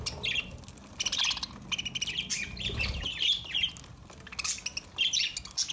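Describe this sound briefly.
A flock of budgerigars chattering.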